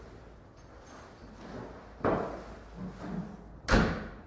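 Two sudden knocks as someone climbs into a Zetor 7245 tractor cab; the second and louder, near the end, is the cab door slamming shut.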